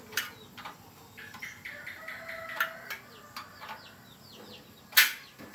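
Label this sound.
chicken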